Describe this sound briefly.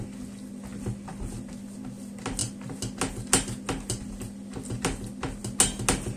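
Hands patting, pressing and stretching thin buttered dough sheets on a tabletop.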